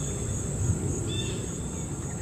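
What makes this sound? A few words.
killdeer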